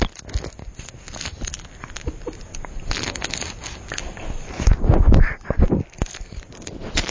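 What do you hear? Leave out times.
A baby mouthing a GoPro camera right at its lens and microphone: irregular wet mouth sounds, rubbing and knocks against the camera housing.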